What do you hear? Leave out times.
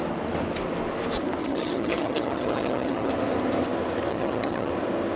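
Steady rumbling noise.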